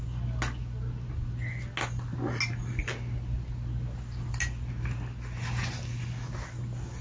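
A metal fork clinking against a ceramic noodle bowl, about half a dozen short sharp clicks with the loudest about one and a half seconds in, over a low steady hum.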